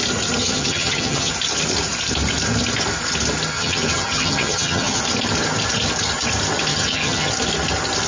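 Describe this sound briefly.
Faucet water running into a sink and splashing over a Dyson cordless vacuum's washable filter as it is rubbed clean by hand.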